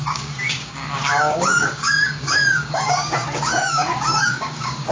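Corgi puppies whimpering and yipping: many short, high-pitched falling cries, several overlapping, over a steady low hum.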